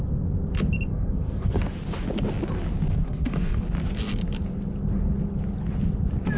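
Boat motor running steadily with a low rumble, with a few sharp clicks and knocks from gear being handled in the boat.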